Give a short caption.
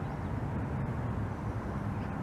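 Steady low background rumble with a faint hum, unchanging throughout.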